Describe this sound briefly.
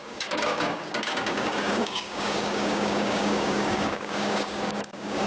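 Wind-up mechanical alarm bell ringing under water.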